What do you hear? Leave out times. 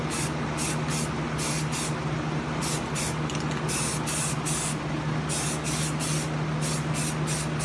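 Aerosol rattle can of primer spraying in many short hissing bursts.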